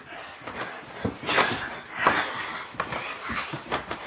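Children doing jumping jacks on carpet: soft thumps of feet landing and clothes rustling, about one and a half jumps a second, with heavy breathing.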